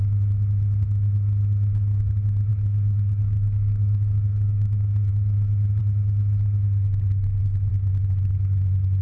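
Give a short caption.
Motor scooter engine running at a steady cruising speed: a steady low drone.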